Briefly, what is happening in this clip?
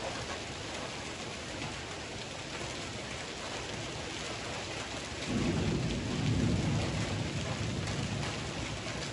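Heavy thunderstorm rain pouring down in a steady hiss.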